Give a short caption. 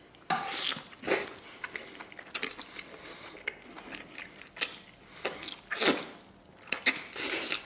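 Close-up mouth sounds of eating stewed lamb ribs: chewing, biting and smacking as meat is pulled off the bone, with several louder slurps.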